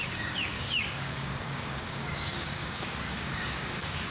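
A small bird chirping three quick times, each chirp falling in pitch, within the first second, over a steady background hiss.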